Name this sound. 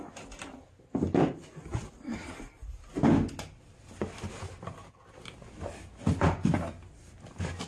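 cardboard box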